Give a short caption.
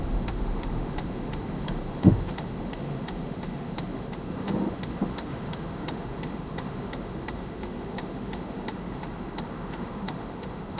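Car's turn-signal indicator ticking steadily while the car idles at a stop, waiting to turn left.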